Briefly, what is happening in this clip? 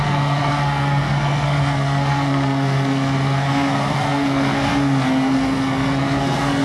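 A Claas Jaguar self-propelled forage harvester chopping grass under load, its engine and chopper drum running steadily as it blows the crop into a trailer, together with the engine of the Fendt tractor pulling the trailer alongside.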